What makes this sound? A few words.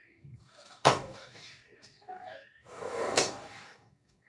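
breathing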